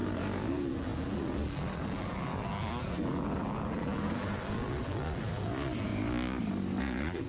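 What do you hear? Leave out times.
Dirt bike engine ridden hard off-road, revving up and down over and over as the throttle is worked.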